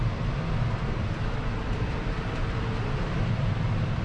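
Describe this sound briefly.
John Deere 6155R tractor's six-cylinder diesel engine running steadily while pulling a reversible plough, heard from inside the cab.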